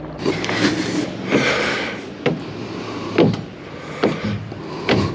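Slow footsteps, a step about every second, with scuffing and rustling between the first few steps.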